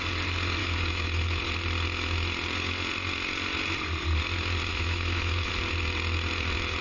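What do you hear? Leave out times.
Racing go-kart engine running hard on track, its pitch rising and falling with speed through the corners.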